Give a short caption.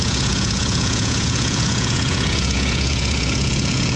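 Stearman biplane's radial engine running steadily in flight, heard from the open cockpit with a loud, constant rush of wind over it.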